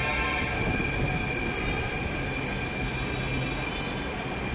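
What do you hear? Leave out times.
Delhi Metro train at the platform.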